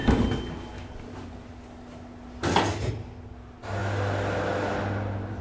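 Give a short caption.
Freight elevator doors being worked.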